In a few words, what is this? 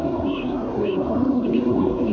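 jet airliner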